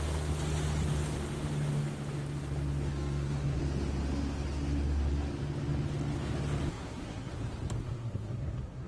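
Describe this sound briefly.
Suzuki outboard motor running at speed, with the wake rushing and the hull slapping on the water.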